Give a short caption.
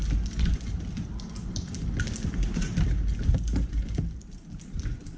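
Eurasian tree sparrows pecking and scrabbling at sunflower seeds in a metal tray: many quick, sharp clicks and taps, irregularly spaced, over a steady low rumble.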